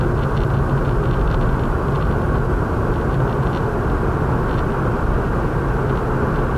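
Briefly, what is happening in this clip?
Steady driving noise inside a moving car, picked up by a windshield dash cam.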